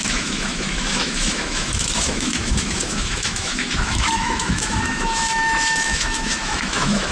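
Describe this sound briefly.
Hands brushing and swiping wet snow off a car's roof, windows and bodywork, many small scraping and crunching ticks.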